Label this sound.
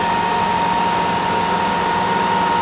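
machinery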